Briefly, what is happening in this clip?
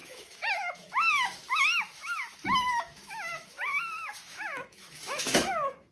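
Four-day-old German Shorthaired Pointer puppy crying.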